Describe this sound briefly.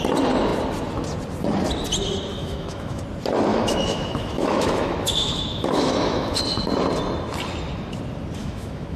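Tennis rally on an indoor hard court.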